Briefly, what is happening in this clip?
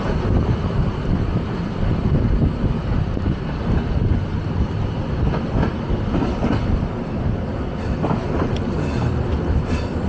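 Flåm Railway train running along the track: a continuous low rumble of wheels on rails with scattered sharp clicks and knocks.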